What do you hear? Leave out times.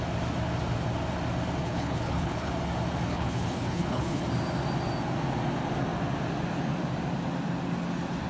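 Liebherr 974 hydraulic excavator's diesel engine running steadily under load as the machine swings, dumps soil into a dump truck and digs again.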